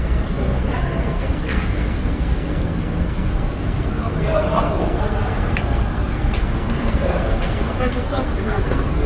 soundmap nrw: social ambiences/ listen to the people - in & outdoor nearfield recordings
Cologne, Germany